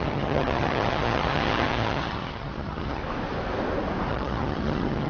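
Sea waves washing against rocky shore, a swell of surf a little louder about one and a half seconds in, with wind buffeting the microphone.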